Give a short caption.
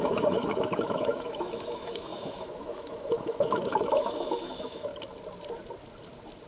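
Underwater sound of scuba breathing.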